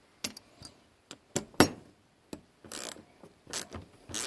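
Quarter-inch drive ratchet clicking in short, irregular strokes as a loose part on a Tecumseh 8 hp engine's carburetor is tightened: single clicks at first, then short runs of clicks.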